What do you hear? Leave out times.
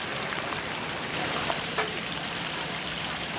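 Red spice-coated chicken pieces deep-frying in a wok of hot oil, the oil bubbling and sizzling steadily.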